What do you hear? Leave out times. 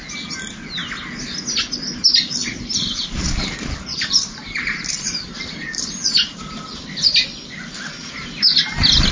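A chorus of garden birds (starlings, quail, tūī, waxeyes and house sparrows) chirping and calling over one another in many short calls.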